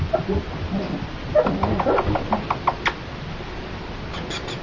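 Flat-coated retriever puppies scrabbling about the wooden whelping box, with a brief yip at the start. About one and a half seconds in comes a quick run of light taps and scratches of claws, about six a second.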